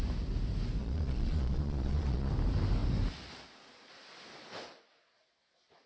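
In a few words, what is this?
wind noise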